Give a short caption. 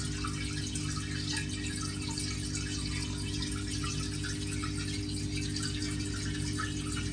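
Aquarium pump running with a steady low hum, under a continuous patter of trickling and dripping water with small bubbly crackles.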